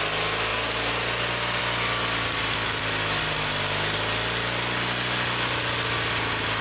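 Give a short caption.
Kohler Magnum 20 small engine running fast with a freshly rebuilt carburetor, its speed dipping and recovering several times as the mixture screw is turned. It runs unevenly, which is put down not to the carburetor but probably to low compression from valves that need a valve job.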